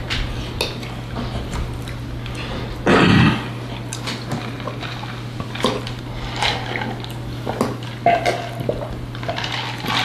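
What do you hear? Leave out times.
Close-miked eating: forks clicking against dishes.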